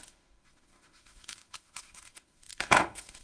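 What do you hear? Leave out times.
Dry, papery onion skin being peeled off by hand, crackling and tearing in short rustles.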